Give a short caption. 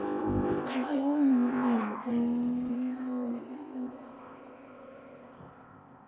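Supercharged Audi R8 V10 driving past at speed.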